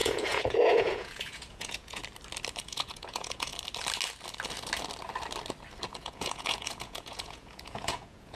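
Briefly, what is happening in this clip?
Clear plastic packet crinkling and rustling as it is handled and opened to take out a small paper passport.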